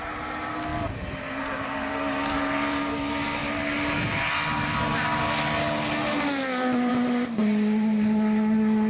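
Peugeot 208 rally car engine held at high revs as it approaches on a gravel stage, growing louder, with hiss from the tyres on the gravel. The revs dip briefly early on, then drop in two steps near the end and settle at a steady lower pitch as it slows for the corner.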